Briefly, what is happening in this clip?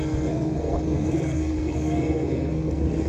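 Kawasaki X2 jetski's two-stroke engine revving up and down again and again in short sweeps as the rider spins and throws spray. A steady engine drone and splashing water run underneath.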